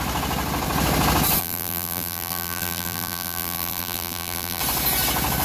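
Homemade band sawmill running steadily, its blade sawing lengthwise through an old teak log: a loud, even mechanical drone with a fast pulsing beat.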